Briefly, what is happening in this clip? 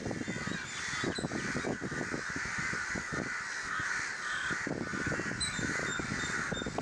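Crows cawing harshly and continually, the calls overlapping without a break, over an irregular low rumble.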